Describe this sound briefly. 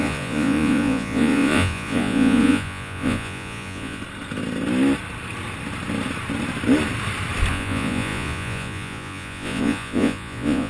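Dirt bike engine revving up and down again and again under changing throttle, its pitch climbing with each burst and dropping as it shifts or backs off.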